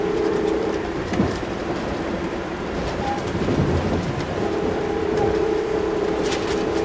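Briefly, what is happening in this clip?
Locomotive horn heard from inside a passenger coach, sounding long, long, short, long: the standard warning for a grade crossing. Underneath is the steady running noise of the train on the rails.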